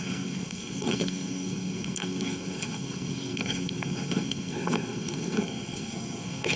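Scissors snipping earthworms on a wooden board: a few faint snips, then near the end a quick run of sharp clicks, about five a second.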